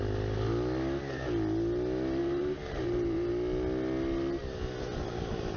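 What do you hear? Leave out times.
SSR 125 pit bike's single-cylinder four-stroke engine running hard on a dirt trail, heard up close from the bike, its pitch climbing and falling back again and again as it is revved.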